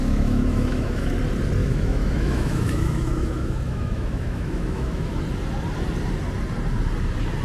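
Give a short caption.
City street ambience: a steady low traffic rumble.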